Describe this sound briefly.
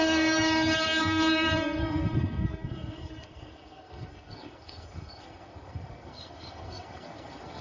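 Express train's locomotive horn sounding a long blast.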